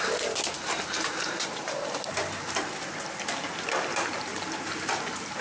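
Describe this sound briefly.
Cats eating food from plastic trays.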